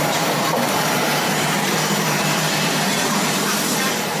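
Steady hum and hiss of a running machine, with a sharp click near the end.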